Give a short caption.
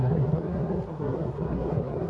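Steady mechanical hum and rumble, holding one pitch throughout, over rough noise.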